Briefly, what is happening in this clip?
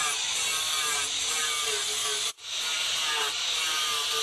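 Angle grinder with an abrasive disc grinding a steel machete blade: a steady motor whine over a gritty hiss.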